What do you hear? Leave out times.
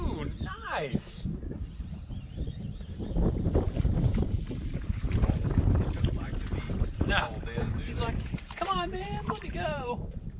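Wind buffeting the microphone in gusts.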